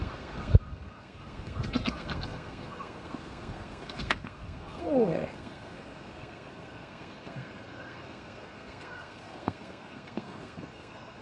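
A goat bleats once, a short call that falls in pitch, about five seconds in. A sharp thump comes about half a second in.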